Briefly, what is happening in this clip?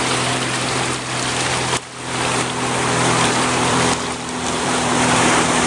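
Ocean surf washing over the rocks, a steady rushing noise, with a low steady motor hum underneath.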